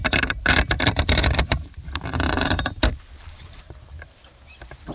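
Handling noise from the fishing rig: a flurry of clicks and rattles over a low rumble while the bait on the hook is straightened. About three seconds in it drops to quiet, with a few faint ticks.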